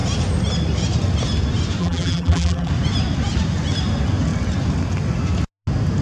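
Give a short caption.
Outdoor ambience.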